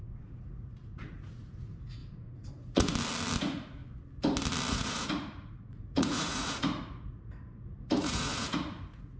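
MIG welder laying short stitch welds on a car's steel exhaust pipe: four bursts of crackling arc, each about a second long, the first about three seconds in, with a fifth starting at the very end. A low steady hum runs between the welds.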